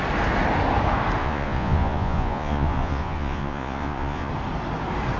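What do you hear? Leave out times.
Steady outdoor noise of road traffic.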